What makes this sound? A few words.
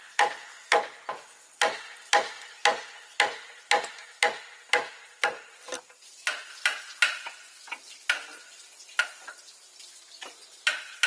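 tool on wood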